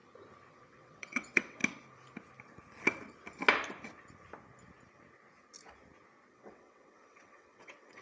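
Glass storage jar being closed with its metal-rimmed lid: a few sharp clinks of lid and glass, the loudest about three to three and a half seconds in, then quieter handling of the closed jar.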